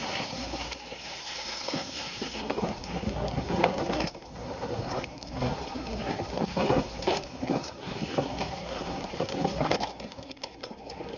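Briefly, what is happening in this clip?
Ride noise from a cyclocross bike raced hard: wind rush with rattling knocks as it jolts over rough grass.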